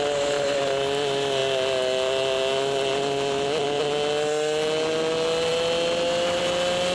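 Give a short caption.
Racing kart's two-stroke engine heard from the driver's seat, revving up along the straights and dropping in pitch for the corners.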